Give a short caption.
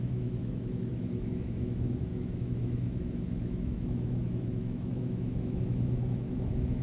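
Wind rumbling on the microphone on a breezy day, a rough low noise, with a steady low hum running underneath.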